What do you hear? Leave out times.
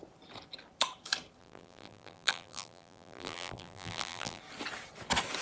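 Fresh strawberries being bitten into and chewed: soft, wet mouth smacks and clicks scattered throughout.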